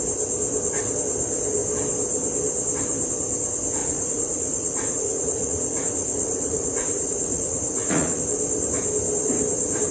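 A steady high-pitched trill with a fainter low hum under it, and soft faint ticks about once a second.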